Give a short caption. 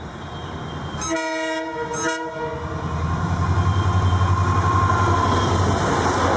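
Indian Railways WDG-4 (EMD GT46MAC) diesel locomotive approaching with an express train.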